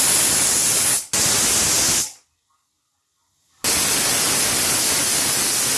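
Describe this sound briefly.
Pressure cooker whistling on a high flame: steam hissing out from under the weight valve in four long bursts with silent gaps between them, the cooker letting off built-up pressure.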